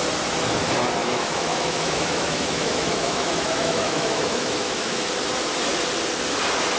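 Steady machinery noise: an even hiss with a faint hum running through it.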